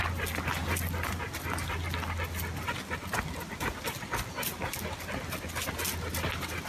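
A dog panting, with footsteps on a gravel path.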